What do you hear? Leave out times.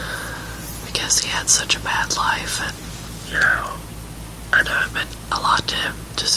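A woman whispering softly throughout, with sharp hissing consonants, over a faint steady low hum.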